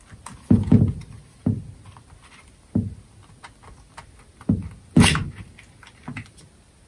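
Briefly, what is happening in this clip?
Plastic housing halves of a Makita DF001G cordless drill-driver being worked apart and handled by hand: scattered, irregular clicks and knocks.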